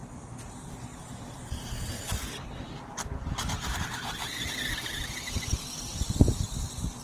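An RC motorcycle's motor whining high, its pitch rising and falling as it speeds up and slides on snow, from about one and a half seconds in until it cuts off near the end. Under it runs a low, uneven rumble, with one sharp thump a little before the whine stops.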